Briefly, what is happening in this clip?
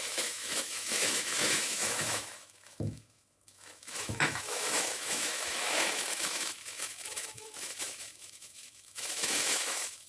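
Plastic bags crinkling and rustling as dried herbs and seeds are poured from them into glass jars, in several stretches with short pauses between, and a few sharp clicks.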